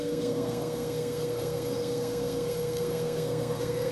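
Ransome 200P welding positioner's electric drive motor and reduction gearing running under power, a steady whine with a low hum beneath.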